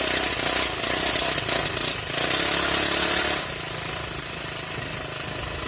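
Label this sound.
minibike engine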